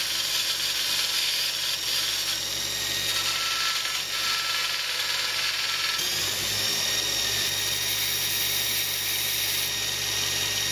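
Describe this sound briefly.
Kalamazoo 2FS72M 2x72-inch industrial belt grinder running steadily on its half-horsepower single-phase motor while a metal piece is ground against the belt on the work table, throwing sparks.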